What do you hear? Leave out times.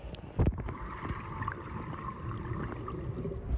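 Pool water heard through a camera that goes under the surface.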